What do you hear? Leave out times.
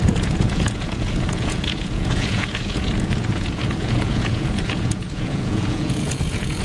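Mountain bike riding over a dirt singletrack, heard up close from the bike: continuous rumble and crunch of knobby tyres on packed dirt and dry leaves, with frequent clicks and knocks from the bike rattling over the bumps.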